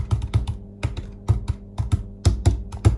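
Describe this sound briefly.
Typing on a laptop keyboard: quick, irregular runs of sharp key clicks with short pauses between them.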